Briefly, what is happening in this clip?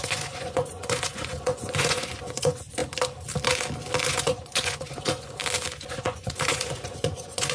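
Blocks of crunchy gym chalk snapped and crushed by hand.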